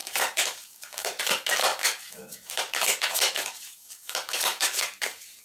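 Tarot cards being shuffled by hand: quick runs of sharp papery flicks in four short bursts, with brief pauses between.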